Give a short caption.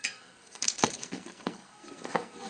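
Clicks, taps and light clatter of the dismantled Amstrad E-mailer Plus's parts being handled and set down on a bench: its metal shield plate, circuit board and rubber keypad.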